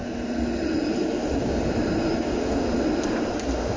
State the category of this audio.
Soundscapes > Urban